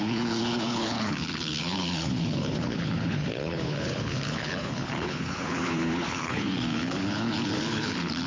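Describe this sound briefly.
Motocross bike engines racing, revving up and backing off again and again so the pitch keeps rising and falling, with more than one bike heard at once.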